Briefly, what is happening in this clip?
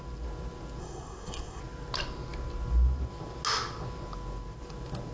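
Eggshells being tapped and cracked open over a plastic blender jar: about five sharp clicks.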